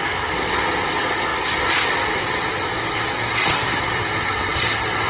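Hose-fed propane torch burning with a steady hiss, its flame held on a steel auger shaft end. Three short sharp clicks come through it, the loudest a little past halfway.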